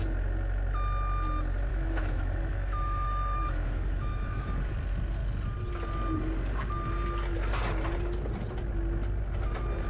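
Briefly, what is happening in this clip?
Case skid steer's diesel engine running while it moves a log on its forks, its back-up alarm sounding in short beeps on and off as it reverses.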